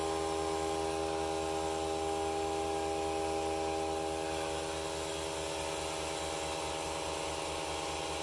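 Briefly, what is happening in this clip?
Cordless battery tyre inflators and a small cordless air compressor running together, a steady motor-and-pump drone as they fill empty tyres.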